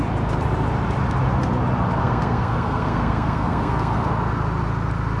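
Motorcycle engine idling steadily while the bike stands still, a low even running sound.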